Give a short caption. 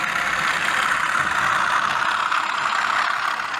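OO gauge model diesel trains with DCC sound running on the layout.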